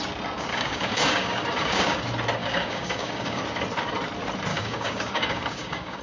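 Shopping cart rolling and rattling along a store floor, with two sharp knocks about a second and one and a half seconds in.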